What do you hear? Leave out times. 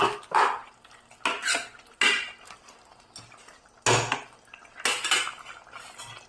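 Metal spoon scraping and clinking against an aluminium pressure cooker as chicken in gravy is stirred, with a couple of sharp knocks on the rim.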